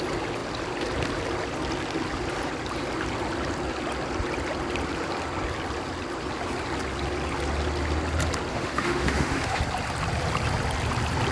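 Shallow river water flowing steadily over stones, a continuous trickling rush.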